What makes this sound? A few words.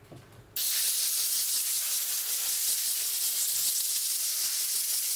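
air gun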